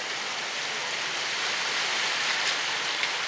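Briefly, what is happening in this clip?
Cars driving through floodwater on a street: a steady rushing, splashing noise of water churned by tyres, mixed with traffic.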